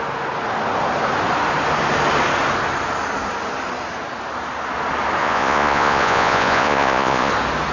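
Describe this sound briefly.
Road traffic: vehicles passing on a busy road.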